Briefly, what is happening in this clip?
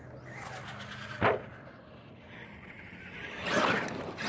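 Traxxas E-Revo RC monster truck on a dirt track.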